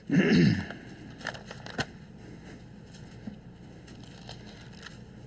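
Thin Bible pages being leafed through and turned at a pulpit microphone: a louder paper rustle about half a second in, then a few soft page ticks and handling noises.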